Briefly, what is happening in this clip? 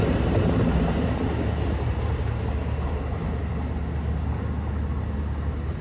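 NJ Transit bilevel commuter coaches rolling past close by: a steady rumble of wheels on rail.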